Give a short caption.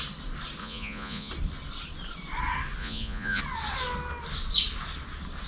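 Birds chirping faintly: many short, high chirps.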